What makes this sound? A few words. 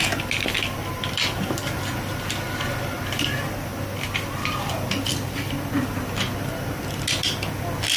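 toy car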